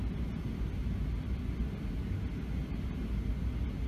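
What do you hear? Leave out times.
Steady cabin noise inside a Boeing 737-700 airliner: the low rumble of its CFM56-7B turbofan engines blended with rushing airflow, even and unchanging.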